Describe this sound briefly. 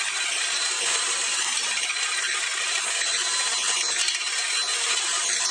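Cordless drill with a large bit reaming out a slightly undersized hole in a square steel tube, the bit cutting metal.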